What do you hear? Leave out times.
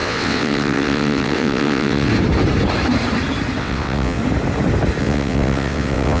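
Moving passenger train heard from inside a carriage with open windows: a steady rumble of wheels on the rails.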